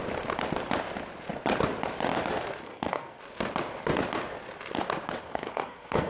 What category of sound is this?
Sound effects > Natural elements and explosions